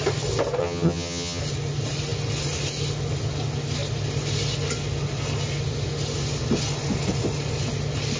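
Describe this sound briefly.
Kitchen range hood extractor fan running with a steady rush and a low hum, with a few light clicks and knocks of utensils.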